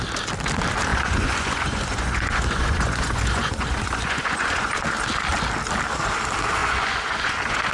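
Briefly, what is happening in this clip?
Canyon Strive mountain bike riding down a rough trail: a steady noise of tyres on dirt and stones, broken by many sharp clicks and rattles from the bike and loose rocks.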